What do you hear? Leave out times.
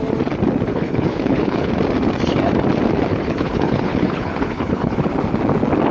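Wind buffeting the microphone in a steady rush, with a low continuous rumble under it, as when filming from a moving vehicle.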